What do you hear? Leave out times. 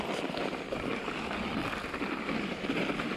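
Mountain bike riding over a snow-covered trail: steady wind rumble on the microphone with tyre noise on the snow and frequent small knocks and rattles from the bike over bumps.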